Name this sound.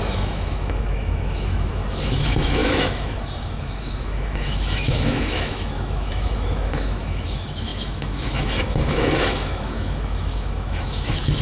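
embroidery needle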